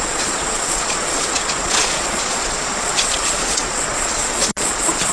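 Steady, high-pitched drone of insects in forest undergrowth, with a few light clicks and snaps. The drone cuts out for an instant a little before the end.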